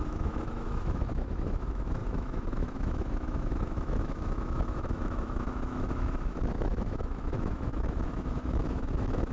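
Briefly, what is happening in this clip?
2022 Kawasaki KLR 650's single-cylinder four-stroke engine running under way through a Lexx MXe slip-on exhaust, with wind rumbling on the microphone.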